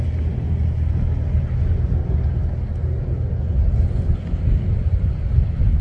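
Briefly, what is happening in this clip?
Wind buffeting the microphone, a low, uneven rumble with a faint hiss above it.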